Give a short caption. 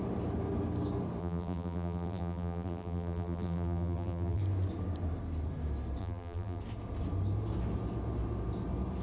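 Inside a city transit bus: the bus's engine and drivetrain rumbling as it drives, the engine note rising and falling.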